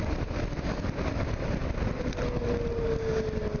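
Kawasaki KLR 650 single-cylinder engine running at road speed, mixed with wind and road noise. A faint whine slowly drops in pitch through the middle.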